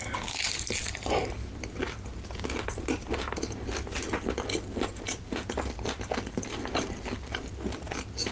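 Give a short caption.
Close-miked eating of a crispy fried samosa: irregular crunching bites and chewing.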